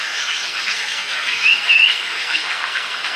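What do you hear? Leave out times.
Steady, dense chatter of many birds at a crowded egret nesting colony.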